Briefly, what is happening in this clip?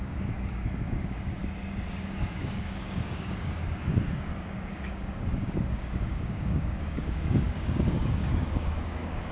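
Outdoor vehicle or engine rumble with a steady low hum.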